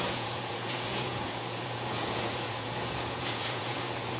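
Room tone: a steady low hum like an air conditioner or fan, with a soft knock right at the start and a few faint rustles.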